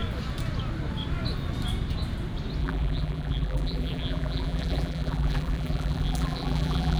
Yuanlin Park, Changhua County - Walk through the Park
Walk through the Park, Traffic sound, Many people play chess, sound of birds, Children's play area